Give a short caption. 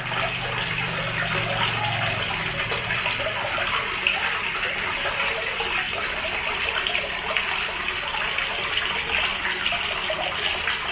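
Steady sound of running, splashing water.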